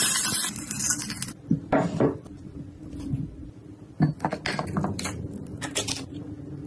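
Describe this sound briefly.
Kitchen prep sounds: a metal whisk and spoon tapping, clicking and scraping against glass bowls.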